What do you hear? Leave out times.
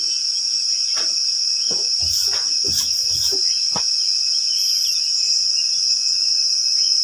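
Steady high-pitched chirring of insects, crickets or similar.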